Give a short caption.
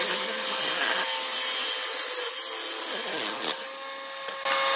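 Table saw ripping a thick rough-sawn slab lengthwise: a steady motor tone under the noise of the blade cutting, which breaks off and returns abruptly several times.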